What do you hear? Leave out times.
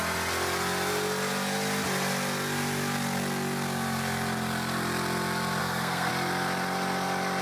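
A car's engine held at high revs during a burnout, with the rear tyres spinning on pavement. The sound stays loud and nearly steady in pitch.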